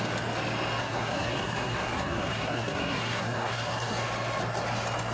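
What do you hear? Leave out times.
HP ThinkJet 2225A inkjet printer printing a graph line by line: the carriage and paper-feed mechanism run steadily over a constant hum, with a few light clicks as the fanfold paper steps forward.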